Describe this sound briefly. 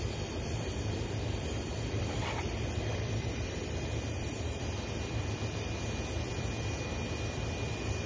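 Steady rumbling, hissing noise that stays the same throughout, with no single event standing out.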